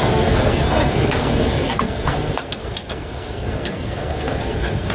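Metal ladles scraping and stirring char kway teow in a large flat iron wok, with sharp clinks of the ladles against the pan from about halfway through. A steady low rumble runs underneath.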